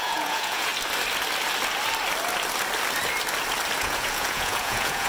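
A crowd applauding steadily at the end of a play.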